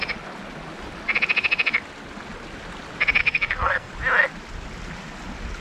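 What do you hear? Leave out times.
Frogs croaking at a stream.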